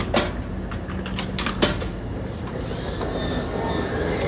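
Coins clicking through the coin slot of a fresh-popcorn vending machine, about six sharp clicks over the first two seconds. The machine then starts up with a hum that builds and a steady whine that rises slightly near the end.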